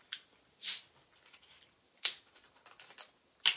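A plastic soda bottle's cap being twisted open in stages: a faint click, then three short hisses of escaping carbonation, about a second and a half apart, the first the loudest.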